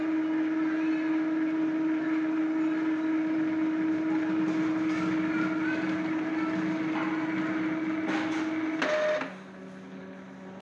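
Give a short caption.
Epson ink-tank printer running its ink-charging cycle after a refill: a steady motor whir with one constant low tone, as the printer draws the new ink into itself.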